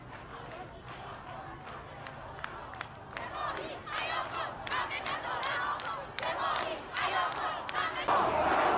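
Large crowd of protesters chanting slogans in unison, with rhythmic hand-clapping about three claps a second, swelling louder from about three and a half seconds in. Near the end the sound changes abruptly to a louder, denser mass of chanting voices.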